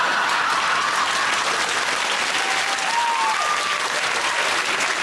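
Studio audience applauding, a dense, steady clapping that starts all at once.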